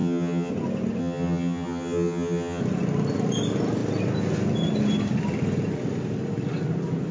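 A motor vehicle's engine running steadily, a low, even pulsing.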